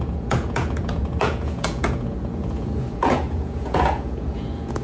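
A spoon clinking and knocking against the rim and side of a metal cooking pot while stirring, about seven sharp, irregular knocks, some with a brief ring.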